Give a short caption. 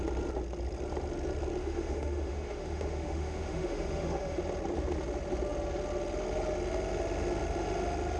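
Ural sidecar motorcycle's flat-twin engine running steadily under way.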